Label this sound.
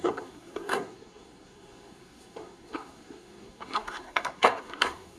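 toys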